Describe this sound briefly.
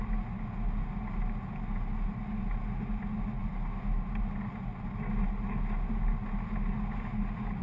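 Steady rush and low rumble of air streaming past a camera mounted on a hang glider in flight: wind on the microphone.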